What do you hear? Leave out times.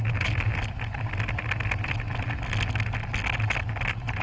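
Lancia Stratos driven on a rough forest road, heard from inside the cabin: a steady engine drone under loud road noise, with constant clattering and knocking. The knocking is the right rear shock absorber's cartridge, loose in its case, hitting the bottom of the case at every bump.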